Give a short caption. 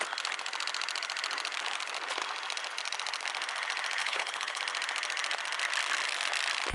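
Alpine coaster sled running slowly along its rail track, giving an even, rapid mechanical clicking rattle.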